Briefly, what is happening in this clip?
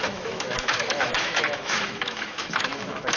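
Stiga table hockey game in play: rapid, irregular clicking and rattling of the rods and plastic players, with sharp knocks of the puck.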